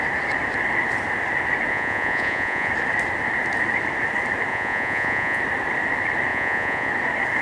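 Frogs chorusing at night: a dense, continuous trilling drone, steady throughout, that fades away near the end.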